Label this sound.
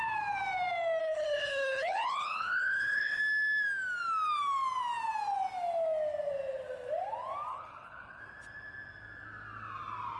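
siren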